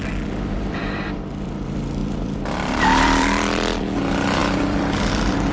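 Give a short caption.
Film soundtrack of a motorcycle chase.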